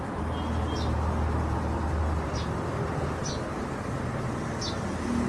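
Background ambience: a steady low rumble that fades about two and a half seconds in, under a hiss, with short high falling chirps every second or so.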